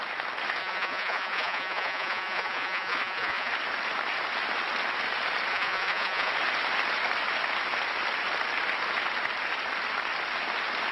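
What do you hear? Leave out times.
A large audience applauding steadily, a dense crowd of clapping hands.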